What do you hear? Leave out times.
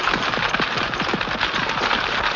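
Horse-drawn carriage clattering: a dense, rapid rattle of hooves and wheels that grows louder.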